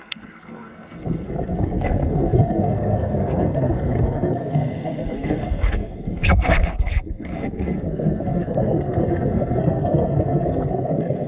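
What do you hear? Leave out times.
Scuba diver breathing through a regulator, heard underwater.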